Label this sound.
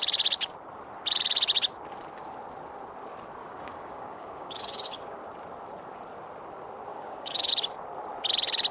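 crested tit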